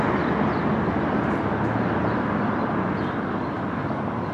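Steady rushing vehicle or engine noise that slowly fades, with faint bird chirps about once a second.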